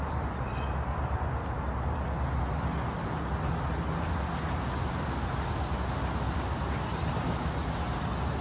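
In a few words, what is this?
wind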